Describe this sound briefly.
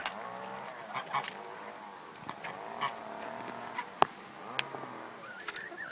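Dutch bantam chickens clucking in runs of short, quickly repeated calls, with a few sharp clicks.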